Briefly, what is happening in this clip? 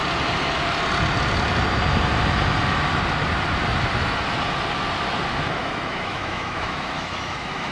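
Ducati Scrambler Sixty2's 400 cc air-cooled L-twin engine running steadily on the move, mixed with a continuous rush of wind and road noise.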